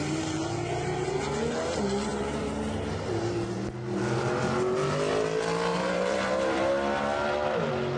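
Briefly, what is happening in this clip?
Drag race car engines running at full throttle down the strip, their pitch climbing and dropping back briefly a couple of times.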